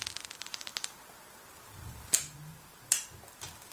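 Thin plastic protective film being peeled off an iPhone 11, crackling in a fast run of sharp clicks that thins out about a second in. Two louder crackles follow, then a few more clicks near the end.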